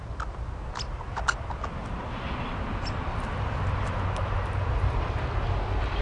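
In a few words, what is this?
engine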